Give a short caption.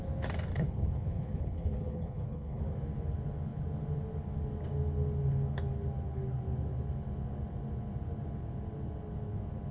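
A Class 345 electric train slowing into a station.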